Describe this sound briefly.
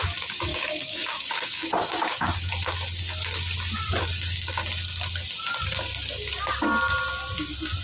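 Sliced button mushrooms sizzling as they fry in a pot, stirred with a wooden spatula that knocks and scrapes against the pot in frequent sharp clicks.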